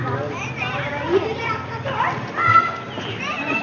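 Voices talking in the background, with children's voices among them; no animal or mechanical sound stands out.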